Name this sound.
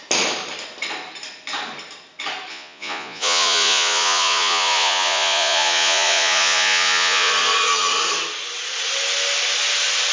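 angle grinder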